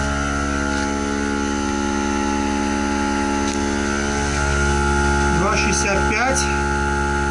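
Xiaomi 70mai portable car air compressor running steadily with a constant hum as it inflates a collapsible spare tyre, the pressure nearing 2.7 bar. About five and a half seconds in there is a brief cluster of quick rising chirps.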